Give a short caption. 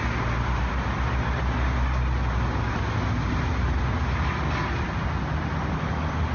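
Steady city traffic noise: a low rumble of road vehicles, with a few brief clicks.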